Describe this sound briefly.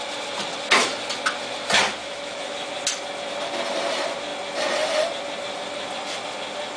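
Small Jet TL-25 turret lathe running with a steady hum and a held whine. Several sharp metal clacks stand out as the turret and chuck are worked by hand.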